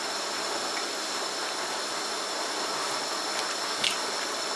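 A steady hiss, with a single light click about four seconds in as a kitchen knife cutting a slice from a block of hard cheese meets the wooden cutting board.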